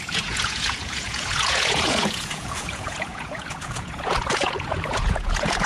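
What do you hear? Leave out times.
Water in a small concrete irrigation ditch sloshing and splashing in several bursts as a long-handled mesh net scoops fallen leaves out of it.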